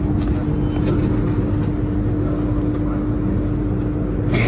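Alstom Metropolis C830C metro train running through a tunnel, heard from inside the car: a steady low rumble of wheels on rail with a steady hum, and a short clatter about four and a half seconds in.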